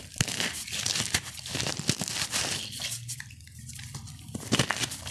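Wet cornstarch coated in blue iron oxide being squeezed and crumbled in bare hands: an uneven run of soft crunches and crackles, with a few sharper cracks in the second half.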